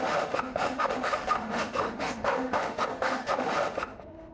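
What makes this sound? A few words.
hacksaw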